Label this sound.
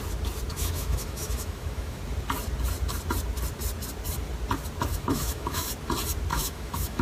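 paintbrush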